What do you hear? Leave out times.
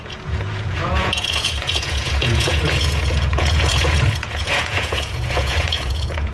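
Granola clusters poured from a foil bag into a ceramic bowl: many small, quick clinks and rattles against the bowl.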